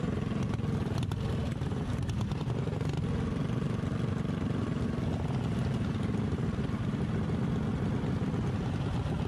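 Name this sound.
mini bike engine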